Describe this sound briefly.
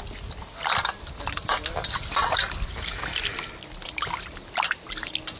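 Hands washing whole hilsa fish in a steel bowl of water: irregular splashing, sloshing and dripping as the fish are rubbed and turned.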